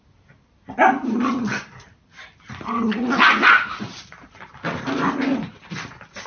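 Two small dogs play-fighting, growling and barking in three bouts after about a second of quiet, the loudest in the middle.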